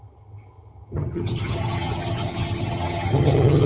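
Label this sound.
washing machine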